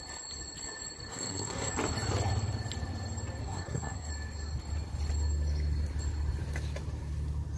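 Low, steady rumble of wind and road noise on the microphone of a phone carried on a moving bicycle, heaviest in the second half. A faint steady high whine runs under it and stops about two-thirds of the way through.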